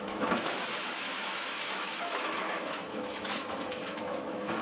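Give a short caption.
Small electric corn sheller running, its motor humming steadily under a hard, gritty rattle that stops and starts again several times.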